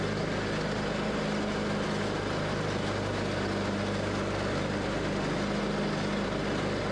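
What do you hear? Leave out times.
Craftsman T130 riding lawn tractor's engine running steadily under load, with the mower deck engaged and cutting dry grass. The drone holds one even low pitch throughout.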